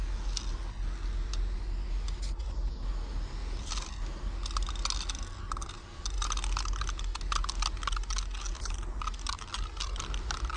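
Aerosol spray paint can spraying onto a brick wall in repeated passes, a hiss broken up by many small rapid clicks, busier from about halfway through, over a steady low rumble.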